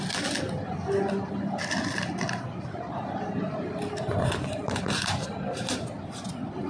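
Small sharp clicks and scratching as gloved fingers work a beetle specimen against a polystyrene foam mounting board, with a cluster of clicks about four and a half seconds in.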